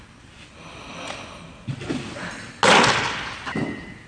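A pitched fastball smacking into a catcher's leather mitt: a loud sharp pop near three seconds in with a short ring after it. A softer thud comes about a second before it, and another just before the end.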